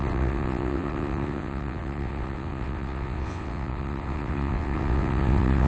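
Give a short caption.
Diesel engine of a long-distance coach running at low speed as it manoeuvres.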